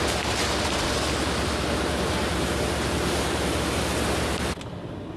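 Wind rushing over the microphone and water washing past a moving ferry, over a low steady rumble. About four and a half seconds in it cuts off abruptly to the quieter low hum of a car cabin.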